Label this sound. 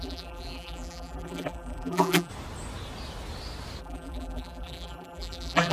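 toy tractor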